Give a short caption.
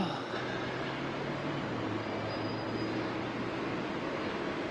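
Steady city street din of traffic.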